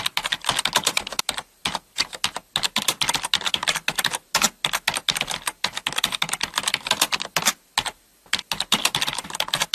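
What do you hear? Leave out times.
Keyboard typing: rapid runs of key clicks with short pauses between them, a typing sound laid under text being typed out on screen.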